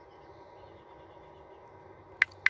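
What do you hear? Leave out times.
Key-press clicks from a phone's on-screen keyboard as a search is typed.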